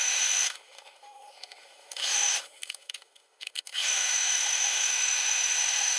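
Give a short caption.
Brother electric sewing machine stitching in three runs.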